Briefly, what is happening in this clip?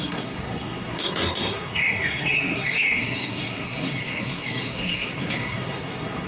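A metal spoon stirring onion-tomato masala in a steel pot, scraping and clinking against the pot now and then.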